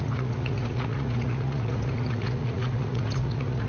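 A person chewing a mouthful of chicken and daikon radish from a stew close to the microphone, with faint wet mouth clicks scattered through, over a steady low hum.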